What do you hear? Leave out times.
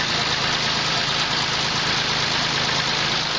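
Diesel tractor engine running steadily on an 80% jatropha biodiesel blend.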